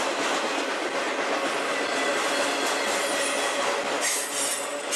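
Freight train's autorack cars rolling past close by: steady wheel-on-rail noise and clatter, with a faint thin squeal over it that grows brighter and higher near the end.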